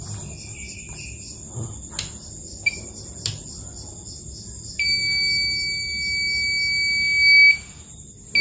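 CNY portable embroidery machine's buzzer beeping: a short beep about two and a half seconds in, then one long steady beep lasting nearly three seconds, and beeps again near the end. It is the sign that the machine's board is powered and responding after the power supply was replaced. Two sharp clicks come before the long beep, over a steady high hiss.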